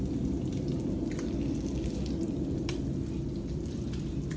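Diced bacon and hash-brown patties frying on a propane flat-top griddle: a steady sizzle with scattered small pops of spitting fat, over a steady low rumble.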